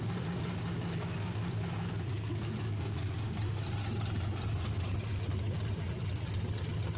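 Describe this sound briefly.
A freshly built LS V8 on an engine run stand starting for the first time.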